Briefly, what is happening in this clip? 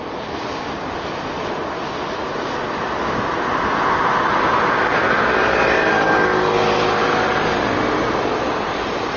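Wind buffeting the microphone over the rush of water from a cargo barge's bow wave.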